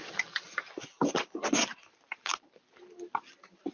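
Irregular clicks and knocks close to the microphone, with a cluster of loud ones between about one and two seconds in and a sharp single one about halfway.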